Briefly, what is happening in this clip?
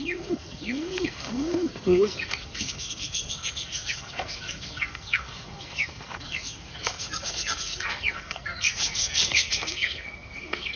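Pigeons in and around a nest box: repeated short high chirps and squeaks, with wing flaps and a few low pigeon calls.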